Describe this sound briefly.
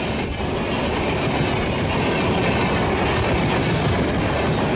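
A diesel-hauled passenger train passes close by at speed.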